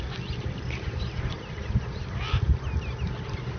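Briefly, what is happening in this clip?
A flock of gulls calling, with short scattered calls, over a steady low hum.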